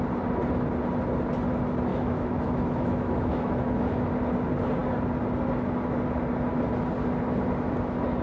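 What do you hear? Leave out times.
Steady running noise inside the carriage of a moving Rodalies R1 commuter train, with a constant low hum and a fainter higher tone under the rumble.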